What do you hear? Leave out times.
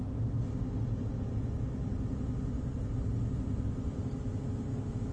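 Car engine and tyre noise heard from inside the moving car.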